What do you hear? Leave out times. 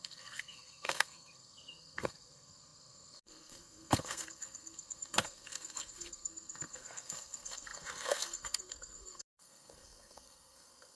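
Steady chorus of insects with a high, even buzz.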